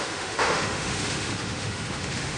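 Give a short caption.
Typhoon wind and heavy rain: a steady rush of wind-driven rain on the street.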